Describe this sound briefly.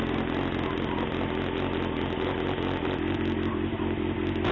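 Kawasaki ZX-11's inline-four engine running just after starting, a deep, powerful exhaust note at a steady idle.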